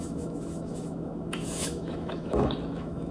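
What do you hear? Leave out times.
Salt shaken from a Morton salt canister onto a watermelon slice: a quick run of faint, rhythmic shakes with a grainy hiss.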